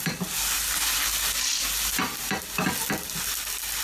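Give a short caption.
A paratha frying with a steady sizzle in a nonstick frying pan. A silicone spatula, pressing and moving the bread against the pan, makes clusters of sharp taps and scrapes.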